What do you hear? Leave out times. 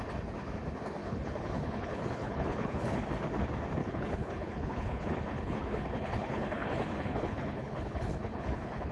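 LHB coach bogie at speed: steel wheels rolling on the rail right beside the microphone, giving a loud, steady rumble with a constant clatter of clicks and knocks running through it.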